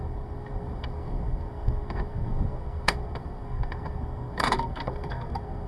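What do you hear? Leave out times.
Steady low background rumble with a faint steady hum, and scattered light clicks and knocks from a hand working inside a rooftop HVAC unit's open access panel.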